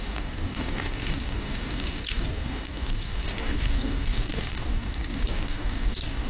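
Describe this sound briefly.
Oiled hands rubbing and pressing close to the microphone for an ASMR oil-massage sound, giving a faint, irregular run of soft wet clicks and crackles.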